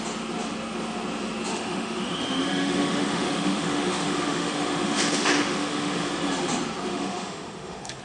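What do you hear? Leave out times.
A lottery ball-drawing machine starts after two light clicks and runs with a steady motor hum while the balls tumble and tick against the clear drum.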